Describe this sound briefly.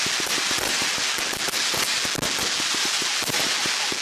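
A cache of illegal fireworks going off on the ground: a rapid string of firecracker cracks.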